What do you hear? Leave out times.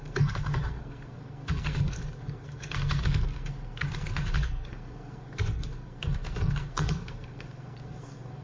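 Typing on a computer keyboard.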